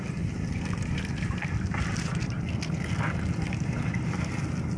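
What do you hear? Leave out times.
Nylon gill net being hauled and picked by hand, giving scattered faint rustles and clicks, over a steady low rumble.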